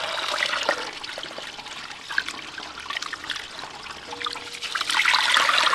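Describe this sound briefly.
Water pouring and splashing, in a few louder gushes with quieter trickling between.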